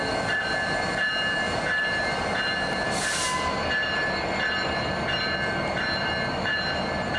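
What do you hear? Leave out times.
Diesel freight locomotives hauling a coal train approaching, their air horn held as a loud, steady chord over the engines' rumble.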